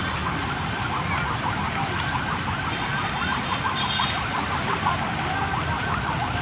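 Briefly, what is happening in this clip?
A siren wailing, its pitch sweeping rapidly up and down without a break, over a steady low rumble of wind and water.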